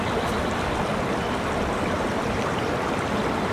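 Small mountain stream flowing, a faint, steady rush of water.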